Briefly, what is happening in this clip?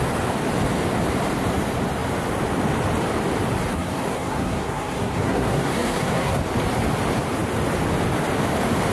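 Lake Superior waves breaking and splashing against a flat rock shoreline in a continuous wash that swells and eases, with strong wind rumbling on the microphone.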